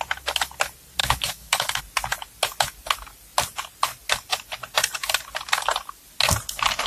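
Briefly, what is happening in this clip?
Fingers tapping and pressing the keys of a laptop keyboard in quick runs of clicks broken by short pauses.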